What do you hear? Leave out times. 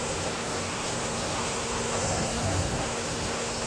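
River water rushing over a low weir: a steady, unbroken rush of white water.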